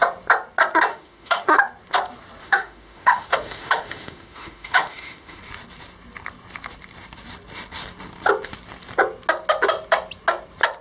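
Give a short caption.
Mother hen clucking in quick runs of short notes, the clucking call she uses to bring her chicks to food, broken by a few short pauses.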